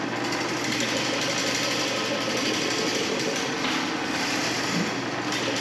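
Electric drain-cleaning machine (power drain snake) running steadily while it works a clogged floor drain.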